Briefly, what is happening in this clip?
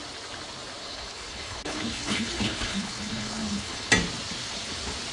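Ripe plantain slices deep-frying in oil in a pan with a steady sizzle. A slotted metal spatula stirs and scrapes through them.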